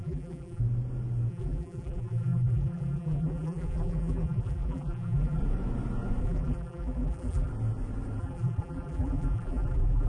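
Car cabin noise while driving: a steady low engine and road rumble that swells and eases every second or so.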